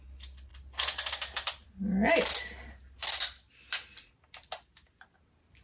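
Small retractable body tape measure being handled and pulled out, giving a quick run of sharp clicks followed by a few more scattered clicks. In the middle comes a short rising vocal sound, the loudest thing heard.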